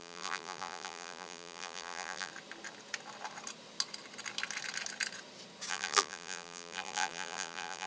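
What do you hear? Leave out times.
Hands handling the oil pan under a BMW E46 330i.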